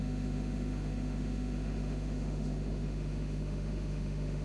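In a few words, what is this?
aquarium pump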